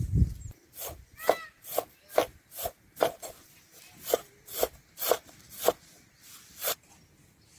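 Cleaver chopping green onions on a wooden cutting board: sharp knocks of the blade through the stalks onto the board, about two a second, growing sparser near the end.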